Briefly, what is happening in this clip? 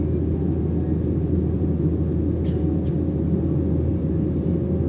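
Steady cabin drone of a jet airliner in flight, heard from inside at a window seat: engine and airflow noise as a deep, even rumble with a faint steady hum above it.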